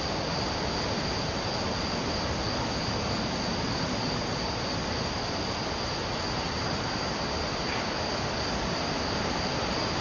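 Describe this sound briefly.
An insect trilling steadily and without a break at one high pitch, over a constant background hiss.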